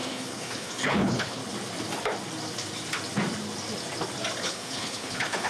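Bowls and dishes knocking several times as they are set down on a stack of plastic serving trays, over a steady kitchen hiss.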